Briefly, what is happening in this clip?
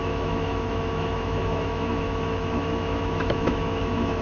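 A steady mechanical hum with several fixed tones over a low rumble, like a motor or fan running.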